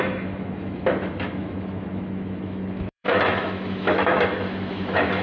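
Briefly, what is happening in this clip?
Metal spatula scraping and clattering against a steel wok as rice is stir-fried and tossed over a high gas flame, in quick irregular strokes.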